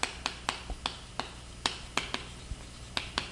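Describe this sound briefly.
Chalk writing on a chalkboard.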